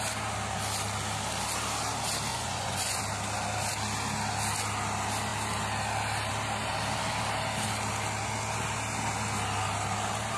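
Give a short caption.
Diesel engines of a New Holland and an HMT tractor running steadily under heavy load as they pull a fully loaded sugarcane trolley.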